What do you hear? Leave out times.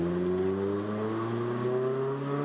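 Opel Kadett GSI's 2.0-litre eight-valve four-cylinder engine with a tuned exhaust pulling hard, heard from inside the cabin.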